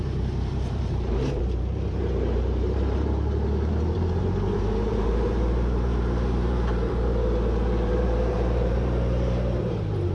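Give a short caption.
International Harvester tractor engine running under load, heard from inside the cab as the tractor is driven.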